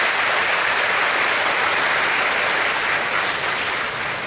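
Large seated audience applauding, the clapping dense and even at first and slowly thinning out toward the end.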